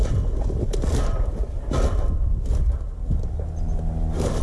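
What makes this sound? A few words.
wind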